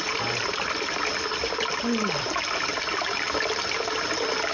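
Forest stream running and trickling steadily, with a faint, steady, high-pitched tone throughout and a brief murmured voice about two seconds in.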